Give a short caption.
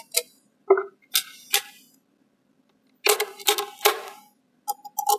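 Small magnet balls clicking and snapping together in irregular clusters of sharp clicks, with short gaps of silence between.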